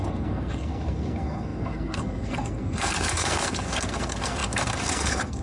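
Crinkling and crackling of a paper food wrapper for about two and a half seconds, starting about two and a half seconds in, over a low steady hum inside the car.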